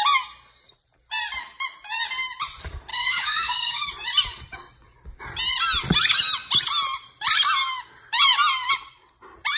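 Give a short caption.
A dog-toy squeaker, pulled out of a stuffed animal, being chewed by a corgi.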